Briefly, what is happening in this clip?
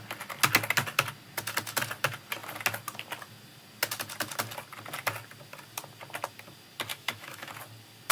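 Computer keyboard typing: runs of quick keystroke clicks in bursts, broken by short pauses.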